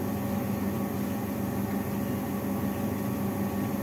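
Chopped onions sizzling steadily in hot oil in a steel pan, over a steady low mechanical hum.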